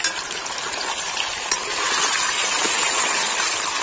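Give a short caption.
Batter-coated fish pieces deep-frying in hot oil in a steel kadhai, a steady sizzle, with a few sharp clicks as a metal ladle stirs in the pan.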